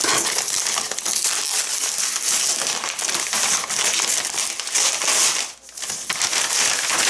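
Packing paper crumpled and rustled by hand in a dense, continuous crackle, with a brief pause about five and a half seconds in.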